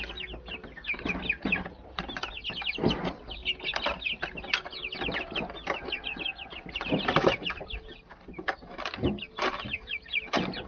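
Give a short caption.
A flock of 51-day-old Silver Laced Wyandotte chickens peeping and chirping without a break, with many sharp taps and clicks mixed in.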